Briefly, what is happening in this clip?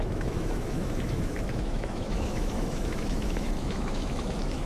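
River rapids rushing steadily: a dense, even wash of water noise with fine splashing ticks throughout.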